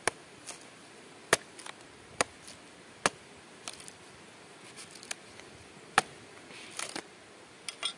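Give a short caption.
A string of sharp chopping knocks at uneven intervals, a dozen or so, with a few louder strikes among softer ones.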